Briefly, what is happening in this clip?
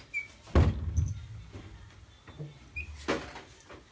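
Scattered knocks, clicks and clatter of things being handled as a person moves about a small room.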